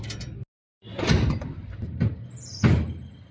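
Voices with irregular knocks and scrapes of metal parts and hand tools as mechanics work on an opened-up car engine; the sound cuts out completely for a moment about a second in.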